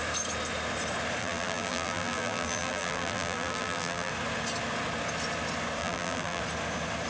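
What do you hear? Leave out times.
Caterpillar 977L Traxcavator tracked loader's diesel engine running steadily under load as the machine drives, with scattered clicks from the machine throughout.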